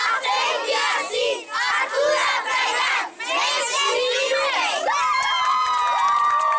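A group of children shouting and cheering together, many high voices overlapping, turning about four and a half seconds in into one long, drawn-out shared cheer.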